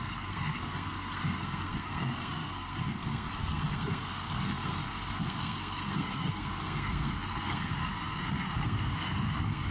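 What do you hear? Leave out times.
Tractor engine running steadily as it pulls and drives a small square baler picking up straw.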